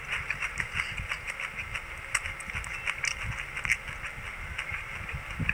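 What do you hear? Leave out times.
Chewing and crunching of mouthfuls of white sesame seeds: a dense run of fine, rapid crackles, with a spoon scooping through the dry seeds in the bowl.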